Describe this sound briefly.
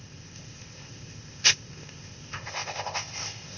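Metal spoon tapping and scraping in a metal wok as a Khmer crispy crepe (banh chhev) is folded: several sharp clicks over a faint low hum.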